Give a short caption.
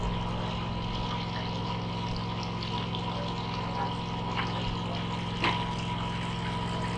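Steady drone of an engine or motor running at an even pitch.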